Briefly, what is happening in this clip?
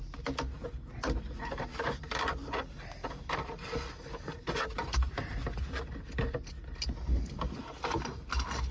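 Irregular clicks, scrapes and knocks from a car seatbelt being fitted by hand: an L-shaped key working the belt's anchor bolt, metal belt hardware clinking, and plastic pillar trim being handled.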